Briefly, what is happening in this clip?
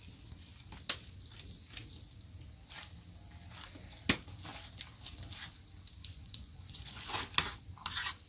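Kitchen knife cutting through bunches of fresh spinach on a wooden cutting board: a few scattered cuts.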